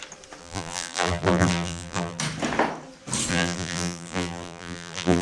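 Irregular scrapes, knocks and footsteps of someone climbing in through a window past a rusted metal shutter into a room with debris on the floor.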